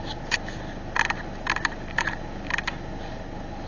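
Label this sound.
handling noise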